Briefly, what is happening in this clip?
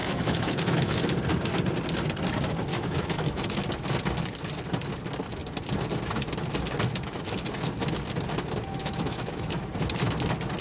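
Hail and heavy rain pelting a car's roof and windshield, heard from inside the car as a dense, steady clatter of small impacts.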